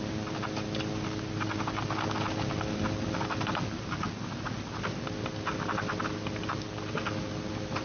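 Muscovy ducklings pecking and dabbling at crumble feed in a plastic dish: faint, rapid, irregular clicking of bills on feed and plastic, coming in quick clusters.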